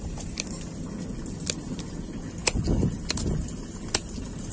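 Hand shears snipping through thin ficus roots and twigs: about five sharp, separate snips a second or so apart, with rustling of the roots and dry debris around the middle.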